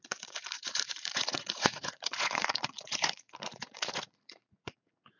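Foil wrapper of a trading card pack being crinkled and torn open: a dense crackle lasting about four seconds, then a few light clicks.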